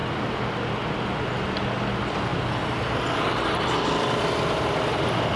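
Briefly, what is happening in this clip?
Street traffic.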